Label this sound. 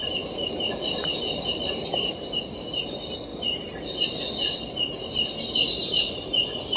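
insects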